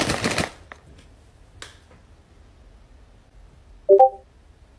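Crinkly plastic snack bag of Regent Cheese Rings being shaken, rustling for about a second. A little past three and a half seconds in comes one short, loud pitched sound.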